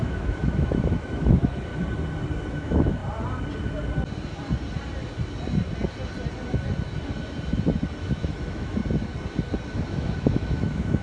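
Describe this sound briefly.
MEMU electric local train in motion, heard from inside the coach: a rumble of wheels on the track with many small clacks, and a few high steady whines.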